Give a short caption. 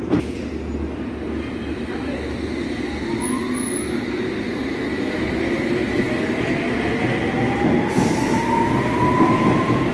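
London Underground train pulling out of the platform. Its traction motors whine, rising in pitch as it gathers speed, over a steady rumble.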